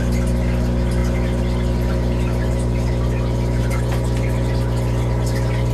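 Steady hum of aquarium pump equipment, with faint bubbling of water from the aerated tank.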